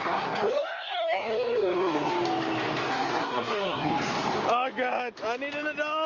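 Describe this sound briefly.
Riders on a spinning roller coaster yelling and shrieking.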